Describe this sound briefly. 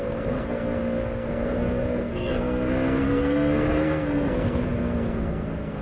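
Motorcycle engine under way.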